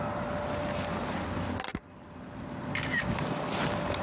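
A sharp double click of a phone camera taking a still photo, with the recorded sound cutting out suddenly just after and fading back in. Then light irregular crunching of footsteps on dry grass.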